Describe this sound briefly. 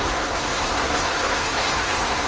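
Minced chicken, shredded cabbage and carrot sizzling steadily in a frying pan as they are stirred with a silicone spatula.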